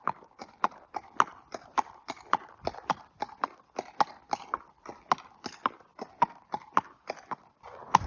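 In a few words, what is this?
horse hooves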